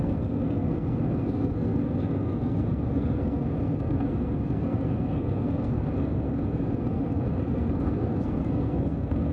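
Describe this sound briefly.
Airbus A320 cabin noise in the climb after takeoff, heard from a window seat over the wing: the jet engines running at climb power under a steady rush of airflow, with a constant low hum.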